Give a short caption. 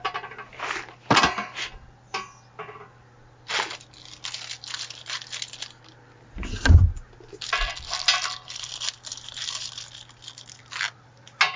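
Handling noises from assembling large plastic whole-house water-filter housings and their paper packaging: scattered plastic clicks and knocks and spells of rustling paper.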